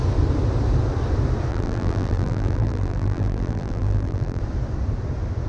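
Ocean surf breaking and washing up a sandy beach, mixed with wind buffeting the microphone as a heavy, uneven low rumble. The noise eases slightly near the end.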